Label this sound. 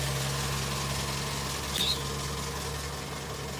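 vehicle engine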